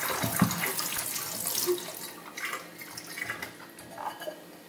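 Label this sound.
faucet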